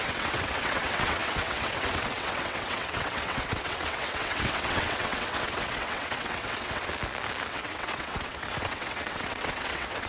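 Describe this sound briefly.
Firecrackers going off in a massive barrage.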